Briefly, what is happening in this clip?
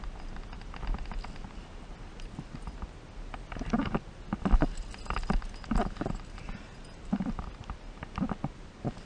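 A rock climber's hands, shoes and rack knocking and scuffing against the rock in irregular bursts as he moves up the crag, with a low wind rumble on the microphone.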